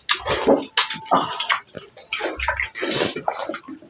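Water sloshing and gulped from a plastic bottle, mixed with wet squelches and irregular clicks from rice and curry being mixed by hand on steel plates.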